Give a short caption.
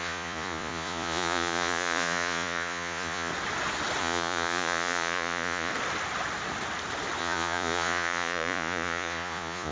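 Small waves washing and splashing against an old wooden boat hull at the shoreline, in slow swells, with wind buffeting the microphone.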